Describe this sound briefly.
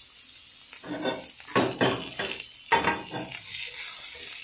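Hot fat sizzling in a frying pan as pieces of fried meat are lifted out with a fork, with scrapes and clinks of the fork against the pan. The sizzle swells and fades several times.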